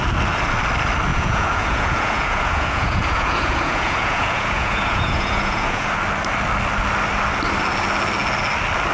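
Steady outdoor background noise with a low rumble, like distant traffic or wind, and faint high chirps repeating in the distance. A single sharp click sounds about six and a half seconds in.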